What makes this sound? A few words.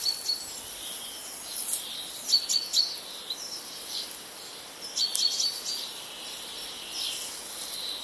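songbird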